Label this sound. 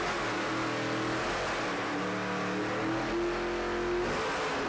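car engine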